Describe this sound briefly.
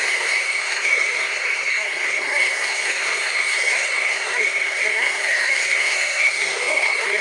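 Numatic Henry Quick HEN70 cordless stick vacuum running on carpet: a steady high-pitched motor whine that holds without a break.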